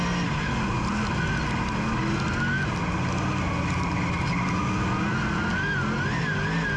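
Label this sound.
race car engine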